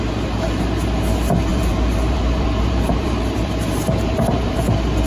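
A few faint, scattered taps and knocks as a rag and brush work over a manual transmission's input-shaft splines, wiping off excess grease, over a steady low hum. Three of the knocks come close together about four seconds in.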